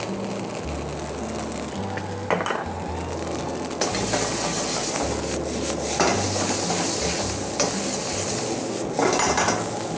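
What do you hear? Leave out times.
Egg fried rice sizzling in a Chinese wok while a metal ladle stirs and breaks it up, with occasional sharp clacks of the ladle against the wok.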